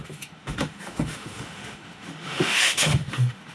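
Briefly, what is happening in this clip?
Scattered knocks and clicks of a gas furnace cabinet being handled and set into place against a wall, over a low steady hum.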